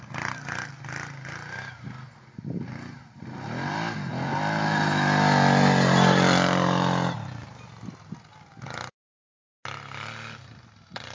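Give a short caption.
Arctic Cat Thundercat 1000 ATV's V-twin engine revving up and down over and over as the quad is thrown around in snow, its note rising and falling.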